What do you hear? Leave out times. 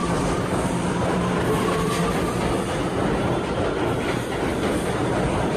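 A New York City subway train running past the platform.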